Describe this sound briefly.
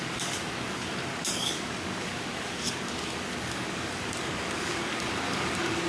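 Metal spatulas clinking and scraping against a flat-top griddle and metal rings, a few sharp clinks over a steady hiss.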